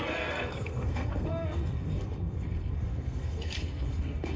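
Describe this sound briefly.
Voices calling out on and around a baseball field, with a few sharp knocks.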